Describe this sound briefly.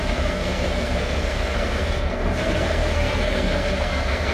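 Foley Belsaw circular sawmill with a 52-inch blade, belt-driven by a Ford 4000 diesel tractor running steadily under load.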